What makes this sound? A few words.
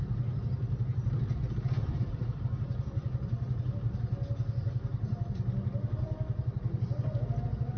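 motorcycle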